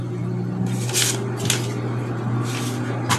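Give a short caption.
HP DeskJet Plus Ink Advantage 6475 inkjet printer printing its test page after a cartridge change. A steady motor hum runs under many sharp clicks as the printhead carriage moves and the sheet feeds out.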